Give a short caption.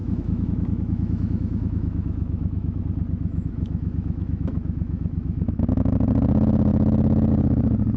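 Triumph Scrambler 1200 XC's 1200 cc parallel-twin engine running through city riding.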